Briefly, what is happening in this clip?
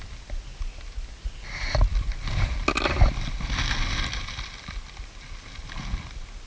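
Handling noises as a freshly caught small bass and its lure are worked free aboard an inflatable boat: a sharp click early on.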